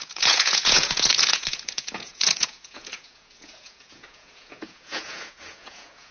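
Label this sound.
card wrapper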